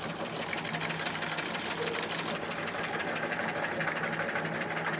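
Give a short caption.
Electric tobacco-cutting machine running steadily as it chops raw tobacco leaf: a fast, even mechanical clatter from the cutting blade over a steady motor hum.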